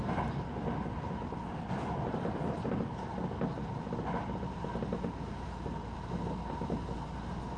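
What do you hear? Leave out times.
Electric commuter train running at speed, heard from inside the front car.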